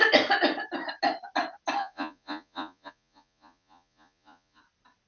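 A woman's forced laughter-yoga laugh, a quick 'ha-ha-ha' of about six pulses a second pushed out on one breath. It fades away over about three seconds as the air runs out.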